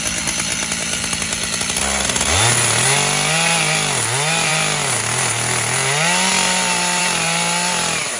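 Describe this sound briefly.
Chainsaw on a chainsaw mill ripping lengthwise through a sycamore log. The engine is held at high revs, its pitch sagging and recovering with the load of the cut.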